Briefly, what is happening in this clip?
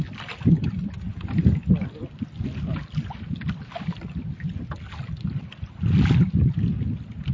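Water sloshing against a small outrigger boat's hull, with wind buffeting the microphone, while a wet fishing net is hauled aboard by hand.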